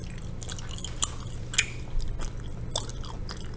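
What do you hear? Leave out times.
A person chewing a mouthful of rabokki (ramen noodles and rice cakes in a spicy cheese sauce).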